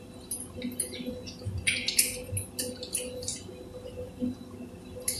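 A cat eating wet food off a small spoon held out by hand: faint, scattered little clicks and wet smacks of licking and chewing, over a faint steady hum.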